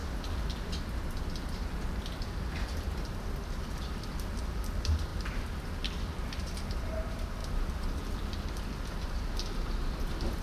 cologne, bismarckstr, rain in the backyard
soundmap nrw: social ambiences/ listen to the people in & outdoor topographic field recordings
bismarckstraße, 7 August, 18:08